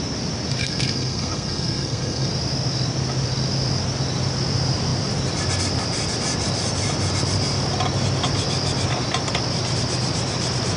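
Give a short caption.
Steady high-pitched chorus of crickets or other insects.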